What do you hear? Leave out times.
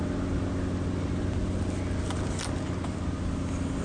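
Diesel railcar's engine running with a steady low drone as it approaches along the narrow-gauge track.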